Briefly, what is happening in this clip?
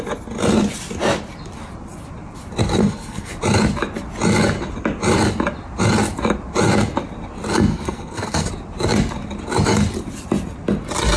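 Hand carving gouge cutting into hard wild cherry wood.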